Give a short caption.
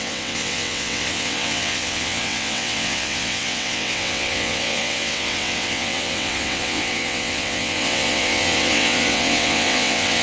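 Marble-cutting and edge-grinding machines running steadily on wet stone.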